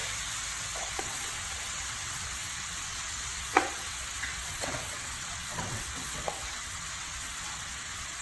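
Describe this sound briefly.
Sliced beef and garlic sizzling in a frying pan, with a metal spatula scraping and knocking against the pan as the meat is stirred.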